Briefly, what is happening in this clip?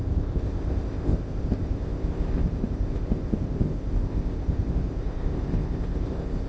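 Car driving steadily along a road: continuous low road and engine rumble without a break.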